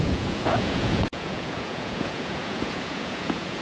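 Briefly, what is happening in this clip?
Wind buffeting the microphone: a steady noisy rush with low rumbling gusts, changing abruptly several times.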